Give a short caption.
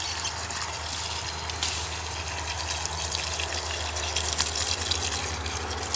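Water from a garden hose pouring into freshly dug planting holes around banana seedlings.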